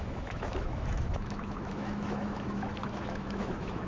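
Steady low hum of a boat motor on the lake, setting in about one and a half seconds in. It sits under wind rumble on the microphone and a scatter of light clicks.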